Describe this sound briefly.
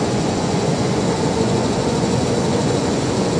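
MTR Tsuen Wan Line M-Train electric multiple unit pulling out of an underground station platform and running off into the tunnel.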